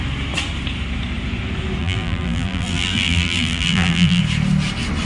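An abrasive block scrubbed back and forth along the bead seat of a Bajaj CT100's alloy motorcycle rim, cleaning it so a tubeless tyre will seal. The strokes come quick and even, getting louder about halfway through.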